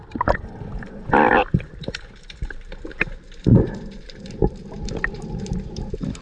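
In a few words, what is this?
water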